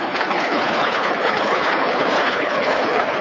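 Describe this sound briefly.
Ore grinding mill (ball mill) running.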